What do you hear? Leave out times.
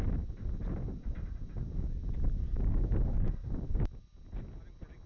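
Work boots stepping along a riveted steel bridge girder, making a run of irregular low thuds.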